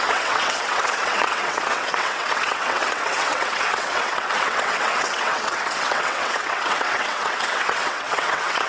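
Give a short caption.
Audience applauding steadily after a jazz tentet performance.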